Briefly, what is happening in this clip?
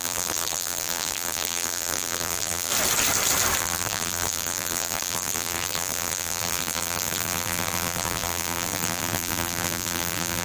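Steady rain falling on a wet paved street, a constant hiss with close drops pattering.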